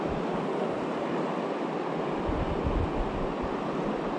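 Mountain river rushing over rocks: a steady, even rush of flowing water, with a few low thumps about halfway through.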